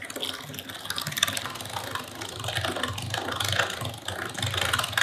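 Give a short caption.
Hand-cranked meat grinder mincing chunks of raw meat: a steady run of rapid clicks, rattles and crunching as the crank and auger turn.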